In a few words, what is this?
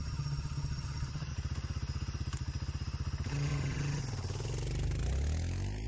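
motorcycle engine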